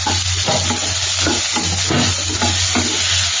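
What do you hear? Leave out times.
Onions, shallots and tomato sizzling in sesame oil in a non-stick frying pan, with a steady hiss.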